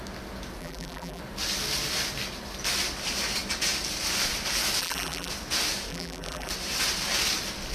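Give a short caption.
Cloth rustling and handling in irregular bursts as blouses are folded and swapped.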